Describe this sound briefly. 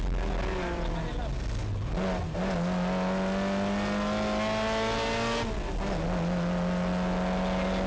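Suzuki Jimny rally car's engine, heard loud from inside the cabin.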